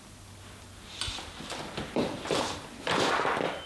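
A run of irregular soft scuffs and knocks starting about a second in, followed near the end by a steady high-pitched beep.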